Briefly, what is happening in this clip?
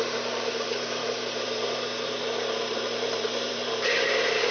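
Horizontal metal-cutting band saw running, its blade cutting a slug off 3/4-inch round bar stock.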